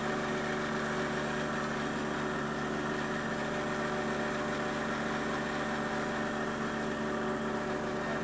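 Steady machine hum from a running motor, holding several even tones without change.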